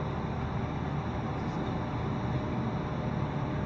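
Steady low drone of a ship's engines and deck machinery on the working deck, unbroken throughout.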